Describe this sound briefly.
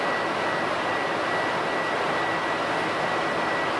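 Industrial production machinery running in a factory hall: a steady loud roar with a constant high-pitched whine held on one note.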